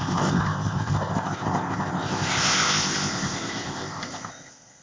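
Motorcycle engine running with a fast, even putter, then dying away to near silence about four and a half seconds in as the bike is brought to a stop and parked.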